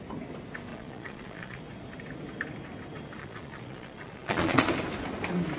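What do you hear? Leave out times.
Pigeons cooing in a loft.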